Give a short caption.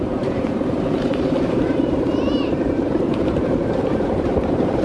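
Steady buzzing drone of a large Balinese kite's bow hummer in strong wind.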